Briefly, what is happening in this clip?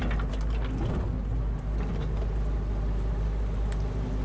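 Excavator's diesel engine running steadily under load, with scattered knocks and cracks as the bucket breaks and scrapes through a beaver dam of mud and sticks.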